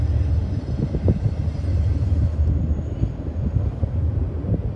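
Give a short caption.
Double-stack intermodal freight train rolling across an overpass: a steady low rumble with occasional knocks.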